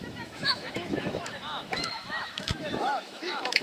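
Several children's voices calling and shouting over one another across a football pitch, with a few sharp knocks among them.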